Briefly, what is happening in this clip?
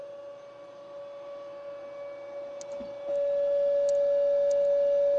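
Stepper motors of a hot-wire CNC foam cutter driving the cutting wire at a fast, constant speed, making a steady whine.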